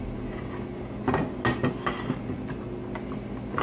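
A few faint plastic clicks and taps as the Sterline TR72 tie rack's plastic hanger clamp is slid into place on a closet rod: a small cluster between one and two seconds in and one more click near the end.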